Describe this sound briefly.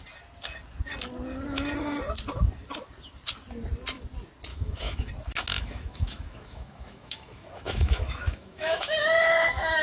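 Chickens calling.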